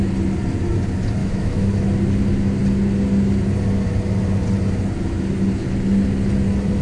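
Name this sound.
tractor engine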